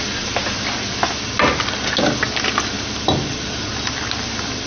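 A metal ladle scooping cooked lentils from a pot into a ceramic bowl, clinking sharply against the pot twice and ticking lightly in between. A faint sizzle of frying runs underneath.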